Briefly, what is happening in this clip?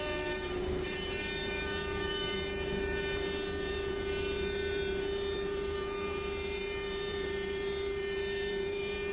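CNC router running.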